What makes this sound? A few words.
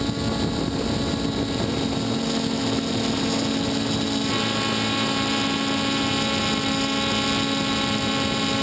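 multicopter drone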